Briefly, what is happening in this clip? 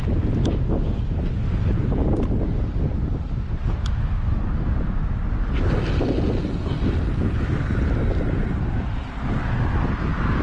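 Wind buffeting the microphone.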